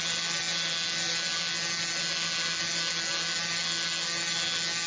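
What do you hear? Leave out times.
Pneumatic air scribe (air pen) buzzing steadily as its tip chips away the rock matrix around a fossil ammonite.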